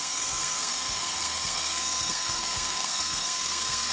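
Electric stand mixer running with its wire whisk beating egg whites in a stainless steel bowl: a steady motor whine, with the whisk whirring through the foam.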